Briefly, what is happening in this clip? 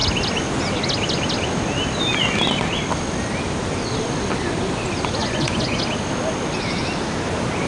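Block-and-ash pyroclastic flow front moving slowly down a river channel: a steady, low rushing noise.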